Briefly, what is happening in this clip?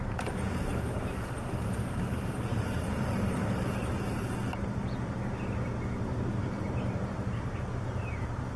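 City street ambience: a steady low traffic rumble with scattered faint bird chirps.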